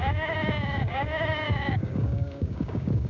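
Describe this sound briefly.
A flock of sheep bleating, several overlapping calls in two bouts.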